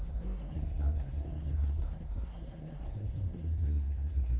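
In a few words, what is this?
insects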